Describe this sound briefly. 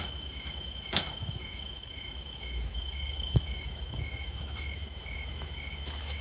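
Night insects calling: one steady, high, unbroken trill.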